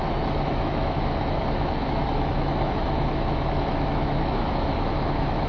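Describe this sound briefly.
2012 International MaxxForce 13 inline-six diesel engine idling steadily.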